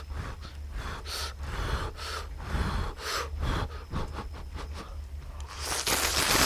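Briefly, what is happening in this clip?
Ramen noodles from budae-jjigae being slurped from a bowl, close to the microphone.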